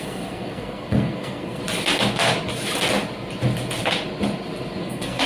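Cloth and a flexible tape measure being handled on a table: a scattering of brief rustles and soft taps, with a quick cluster about two seconds in and a sharper one near the end.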